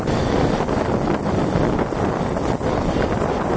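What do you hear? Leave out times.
Wind rushing and buffeting over the microphone of a moving motorcycle, a steady loud noise with the ride's road and engine sound mixed in.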